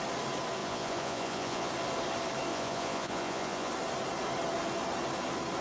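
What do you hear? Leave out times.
Steady industrial machinery noise of a copper rod continuous casting and rolling line: a dense, even hiss and hum, with a faint steady tone that comes and goes.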